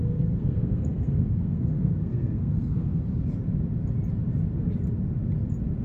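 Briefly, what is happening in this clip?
Steady low roar inside the cabin of an Airbus A330-300 on final approach with its flaps extended: airflow over the fuselage and the Rolls-Royce Trent 772B engines running.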